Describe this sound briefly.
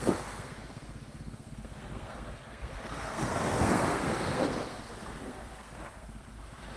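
Small waves washing up onto a sandy beach, with wind on the microphone.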